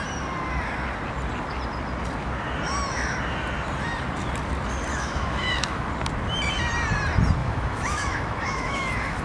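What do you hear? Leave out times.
A flock of birds calling at once: many short calls overlap steadily over a constant low background rumble.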